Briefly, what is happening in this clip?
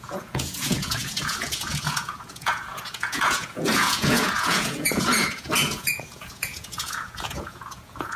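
Eleven-week-old Australian Terrier puppies playing together: short, high puppy calls mixed with many quick clicks and scuffles.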